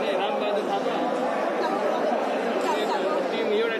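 Several people talking at once, overlapping chatter echoing in a large indoor sports hall.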